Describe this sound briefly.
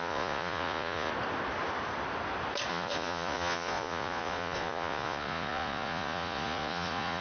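Steady wind noise.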